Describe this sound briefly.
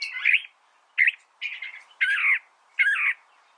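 California thrasher singing.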